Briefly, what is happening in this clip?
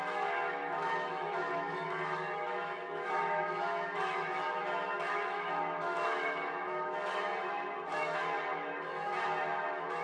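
Several large church bells, including a 16th-century E-flat bourdon, swinging and ringing together in a full peal. Their strikes overlap continuously over a steady deep hum.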